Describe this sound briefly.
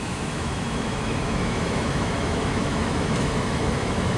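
SKM EN57AKM electric multiple unit running past with steady wheel-on-rail noise.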